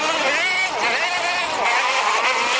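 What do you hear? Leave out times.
ATV engine running on a rough dirt trail, its pitch rising and falling as the throttle changes.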